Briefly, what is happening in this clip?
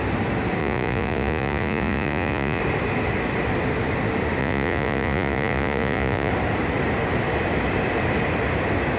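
E5 series Shinkansen train departing the station and passing along the platform: a steady rush of wheel and running noise with a hum that rises slightly in pitch as it gains speed.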